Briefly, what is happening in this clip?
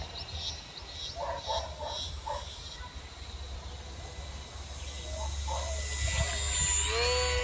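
Electric motor and propeller of a micro RC P-40 Warhawk flying overhead: a faint, high whine that shifts in pitch with the throttle.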